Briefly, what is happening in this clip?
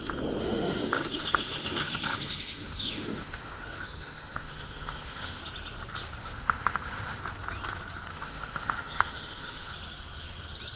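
Songbirds singing: repeated high, falling phrases and quick trills.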